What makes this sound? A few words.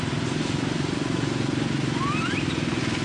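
engine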